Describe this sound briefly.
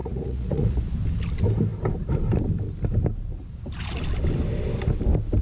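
Water splashing and sloshing beside a kayak as a largemouth bass is held in the water and released, with scattered knocks against the hull and a steady low wind rumble on the microphone.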